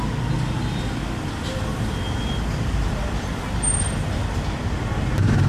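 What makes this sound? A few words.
background rumble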